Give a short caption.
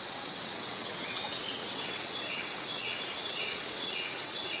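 A chorus of insects.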